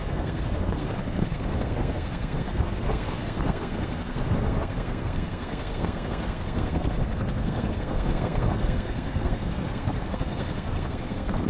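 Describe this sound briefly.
Boeing CH-47 Chinook's tandem rotors and twin turboshaft engines running steadily on the ground during warm-up: a heavy, even rotor rumble with a high steady turbine whine above it.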